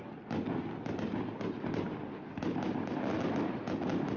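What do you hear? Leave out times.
Aerial fireworks going off in a dense, unbroken barrage.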